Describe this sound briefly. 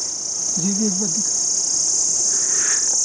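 Steady, high-pitched insect chorus, loud and unbroken.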